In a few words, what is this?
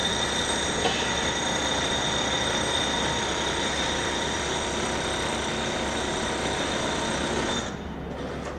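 machine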